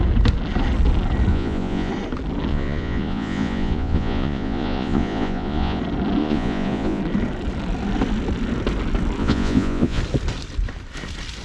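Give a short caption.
Mountain bike riding over rock: wind rushing over the microphone and tyres rumbling on the rock, with scattered sharp knocks and clicks from the bike.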